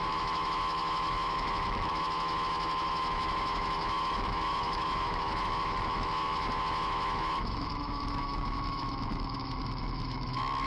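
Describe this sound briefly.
Peugeot Jetforce Compressor scooter's supercharged two-stroke engine running loud and steady at high revs under way, close to the microphone.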